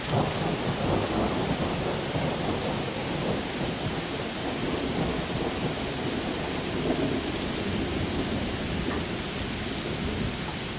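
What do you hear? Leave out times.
Thunder rolling over steady rain in a thunderstorm.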